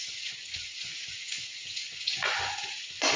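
Sliced onions sizzling in hot oil in a kadai. About two and a half seconds in, a spatula starts stirring them, scraping against the pan.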